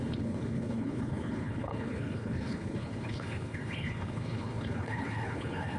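Chopsticks clicking against a plastic bowl a few times while eating noodles, the sharpest knock about one and a half seconds in, over a steady low background hum with faint bird chirps.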